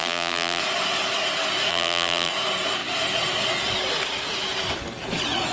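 Electric drive motors and plastic gearbox of a battery-powered ride-on toy Jeep, whining steadily as it drives over grass. The sound dips briefly about four and a half seconds in.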